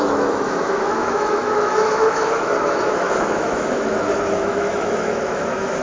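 Race car engine running at speed in a steady drone, its pitch wavering slightly as the car laps the short track.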